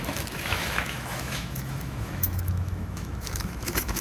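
Handling noise from a motocross helmet: a plastic-wrapped part rustling, with a few small clicks and knocks.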